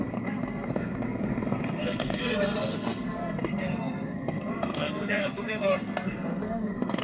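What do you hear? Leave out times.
Steady road and engine noise of a car driving at motorway speed, heard from inside the cabin, with indistinct voices mixed in.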